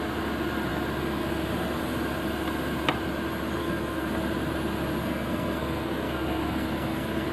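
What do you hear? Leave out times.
Diesel engine of a working excavator running steadily, with a few scattered knocks and clinks.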